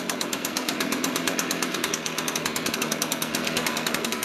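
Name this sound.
leaf blower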